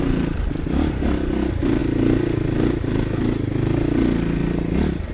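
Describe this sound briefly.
Crossfire 250 dirt bike's single-cylinder four-stroke engine running under way, its pitch rising and falling with the throttle. Frequent short knocks and rattles break in as it rides the rough dirt trail.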